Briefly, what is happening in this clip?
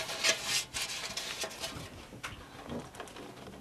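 Metal baking trays handled and rubbed, with scraping and light knocks, as they are greased and floured.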